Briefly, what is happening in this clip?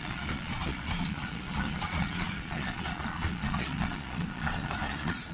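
Diesel locomotive engine idling steadily with a constant low hum.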